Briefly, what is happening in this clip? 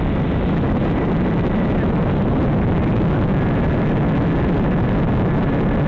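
Loud, steady rush of wind and electric motor and propeller noise from a small FPV aircraft, picked up by its onboard microphone.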